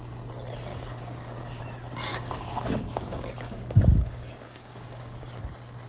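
Wooden spatula scraping and turning pieces of pork and vegetables in a hot pan, with a light sizzle and a steady low hum underneath; a dull thump about three and a half seconds in.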